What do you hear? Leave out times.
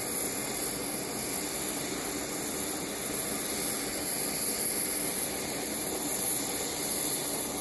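Lockheed Martin C-130J Super Hercules turboprop engines running on the ground during start-up, with their six-bladed propellers turning. It is a steady hum and rush with a thin, high whistle above it.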